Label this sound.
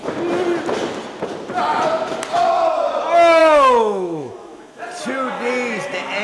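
wrestling impacts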